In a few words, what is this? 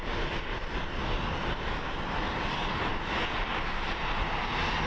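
jet airliner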